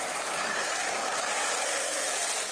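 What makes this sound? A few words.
skateboard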